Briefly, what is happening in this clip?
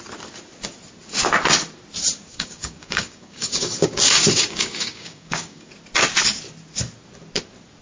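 A sheet of thin paper being folded, creased and smoothed flat by hand on a table: irregular short crisp rustles, with a few longer swishes as the hands slide over the sheet.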